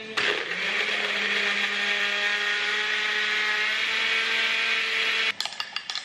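Countertop blender crushing ice with piña colada mix. The motor starts about half a second in, rises briefly to speed and runs steadily, then switches off about a second before the end. After it stops there are a few sharp knocks.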